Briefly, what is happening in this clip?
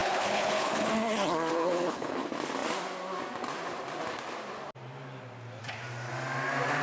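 Volkswagen Polo rally car's engine revving hard on a gravel stage.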